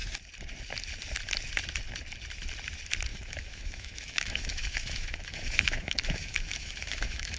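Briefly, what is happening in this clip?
Specialized Demo 7 downhill mountain bike descending a dirt track at speed: tyres hissing and crackling over grit and small stones, with dense little clicks and rattles from the bike over the bumps. Wind buffets the microphone as a low rumble underneath.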